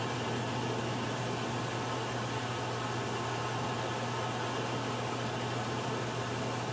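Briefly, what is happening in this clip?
Steady rushing noise of wind and surf picked up by an exposed clifftop nest camera's microphone, an even hiss with a steady low hum underneath.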